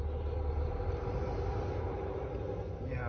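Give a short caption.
Semi truck's diesel engine running at low speed, heard from inside the cab, a steady low rumble.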